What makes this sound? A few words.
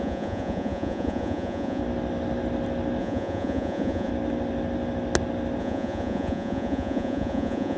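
hum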